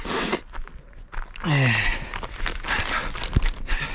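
A runner breathing hard, with running footsteps and clothing rustle, and a short groan about one and a half seconds in that falls in pitch.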